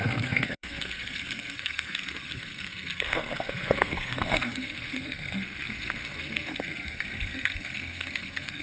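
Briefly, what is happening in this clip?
Underwater rumble of a scuba dive, with a diver exhaling through a regulator.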